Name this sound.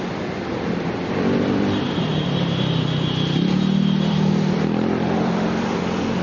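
traffic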